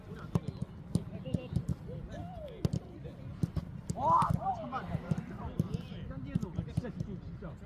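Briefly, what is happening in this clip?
Footballs being kicked and passed on grass by many players at once.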